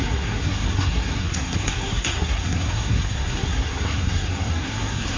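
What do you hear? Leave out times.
Steady low rumble of passing street traffic, with scattered short metallic clicks and taps from a hand tool working on the steel bed frame.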